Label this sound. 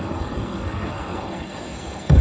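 objects set down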